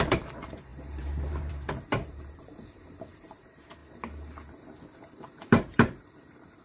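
Spoon stirring a pot of soup and knocking against the rim and sides of the stainless steel pot, several sharp clacks. The loudest two come close together about five and a half seconds in.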